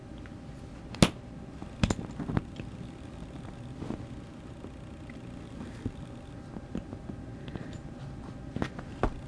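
Light, scattered clicks and knocks from hands handling a plastic water bottle and its cap, about ten in all, the sharpest about a second in, over a steady low hiss.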